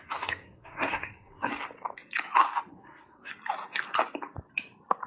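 Close-up crunching and chewing of a frozen foam ice bar coated in matcha powder, a crisp crunch with each chew at about two or three a second. A fresh bite into the bar comes near the end.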